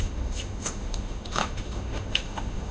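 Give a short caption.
Close-miked chewing and wet mouth clicks of a person eating rice and fish curry with her hands, over a steady low hum.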